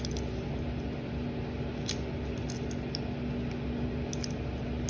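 Scattered light metallic clicks and ticks from the small parts of a partly assembled RG Model 23 .22 revolver being fitted by hand as the hammer and trigger are worked into place, the sharpest click about two seconds in, over a steady low hum.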